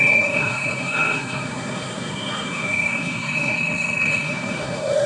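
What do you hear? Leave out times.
Fire truck's aerial ladder at work.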